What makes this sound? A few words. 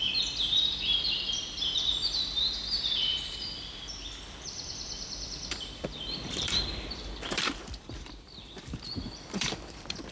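birdsong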